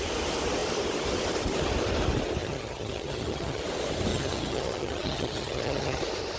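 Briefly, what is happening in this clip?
Wind gusting on the microphone over a steady rush of water alongside a moving boat.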